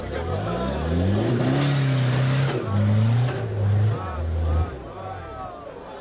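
Diesel engine of a Nissan Patrol 4x4 revving hard under heavy load as it climbs a steep dirt trench. The pitch rises over the first two seconds, is held and pulsed up and down several times, then drops away about five seconds in. Crowd voices shout over it.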